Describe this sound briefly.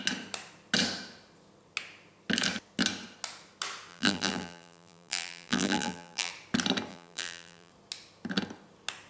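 A block of Cadbury milk baking chocolate being snapped into squares by hand.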